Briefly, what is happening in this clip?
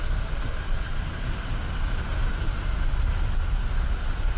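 Loud, unsteady low rumble of outdoor street ambience with traffic noise.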